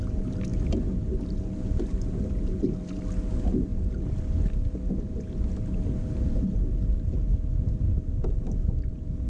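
Wind buffeting the microphone and water lapping against a bass boat's hull, with small knocks here and there and a faint steady hum underneath.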